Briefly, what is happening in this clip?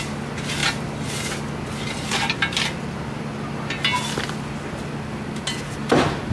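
Shovel scraping over dirt and scooping spilled wood-shaving chicken bedding, tipped into a plastic tub in a series of short scrapes and clatters.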